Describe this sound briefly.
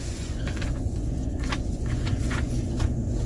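Low, steady car-cabin rumble with a few faint clicks and rustles from handling a cardboard food box.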